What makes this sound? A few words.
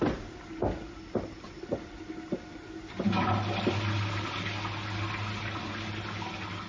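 toilet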